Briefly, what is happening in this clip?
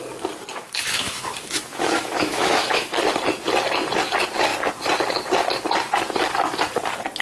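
Close-miked eating sounds: crunching and chewing of fried food with wet mouth clicks.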